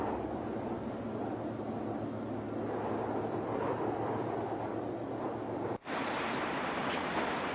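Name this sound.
ambient noise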